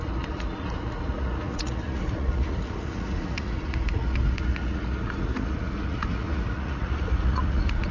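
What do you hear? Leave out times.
Motorboat under way: a steady, loud low rumble of engine and water with scattered sharp clicks and slaps.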